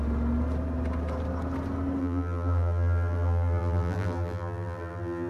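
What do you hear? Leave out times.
Orion VII hybrid-electric city bus running.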